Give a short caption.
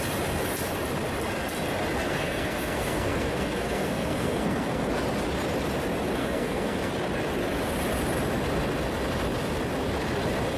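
Freight cars of a Union Pacific mixed freight train rolling past close by, a steady loud noise of steel wheels running on the rails.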